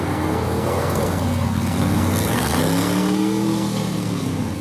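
Several car engines racing on a dirt oval as the pack goes by. Their pitch dips, then climbs again as they rev out of the turn, and the sound is loudest in the middle.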